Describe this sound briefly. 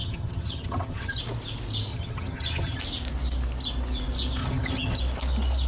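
Five-week-old puppies eating raw meat, with scattered sharp chewing and smacking clicks. High, quick chirping runs throughout.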